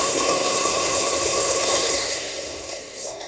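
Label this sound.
stand mixer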